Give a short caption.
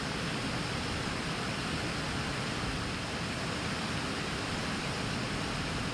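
Steady rush of a mountain cascade and river: even, unbroken falling-water noise.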